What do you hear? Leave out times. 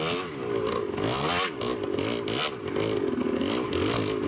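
1982 Honda ATC 250R three-wheeler's two-stroke single-cylinder engine, bored out and fitted with a larger carburetor, revving up and down over and over under throttle while riding through snow.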